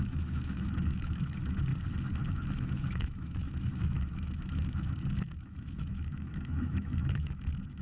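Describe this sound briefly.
Unpowered soapbox car rolling down an asphalt road, heard from a camera mounted on the car: a steady rumble from the wheels and a rush of air.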